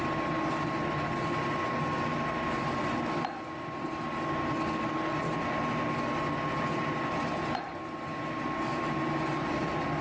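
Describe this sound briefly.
Metal shaper running steadily while cross-knurling steel cutter pads with a knurling wheel.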